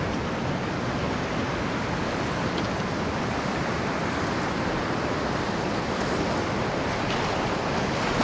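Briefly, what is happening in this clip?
Rushing river water heard from a kayak, a steady rush that grows louder as the boat moves from moving flat water into whitewater rapids.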